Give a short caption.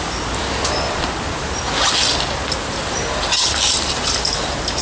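Zip and fabric rustle of a soft gun bag being opened and an air rifle lifted out of it, in short scattered bursts.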